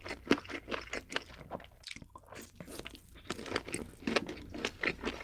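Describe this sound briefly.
Close-miked biting and chewing of a sausage on a stick: a steady run of crisp, snappy chewing clicks with a couple of brief pauses.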